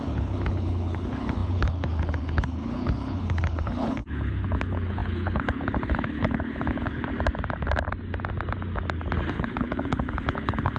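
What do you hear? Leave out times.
ATV engine running under way on a rough dirt trail.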